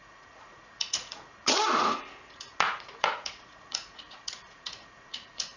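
Impact wrench on a long socket extension briefly spinning out one of the already-loosened 14 mm bolts of an AX5 transmission case. One short run about one and a half seconds in winds down in pitch as the trigger is released, and another starts at the very end. Light metallic clicks and taps of bolts and tools come in between.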